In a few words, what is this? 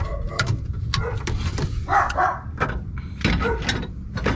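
dog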